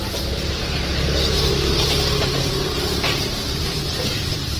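A vehicle engine hum from passing street traffic, with a couple of light clicks, the sharpest near the end.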